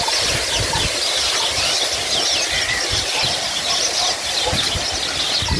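Small birds chirping and twittering in a continuous, faint chorus, with a soft low rumble underneath.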